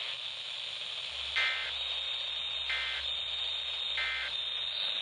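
Weather-alert radio sounding the Emergency Alert System end-of-message code, which marks the end of the alert: three short warbling data bursts about 1.3 seconds apart, over steady radio hiss.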